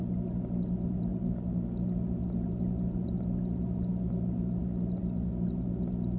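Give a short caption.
Steady low hum and water rush of an aquarium pump, heard underwater inside the fish tank, with faint scattered ticks above it.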